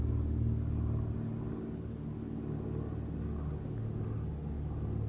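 Low, steady drone of an incoming car ferry's diesel engines: a deep hum with rumble underneath. It eases a little about one and a half seconds in.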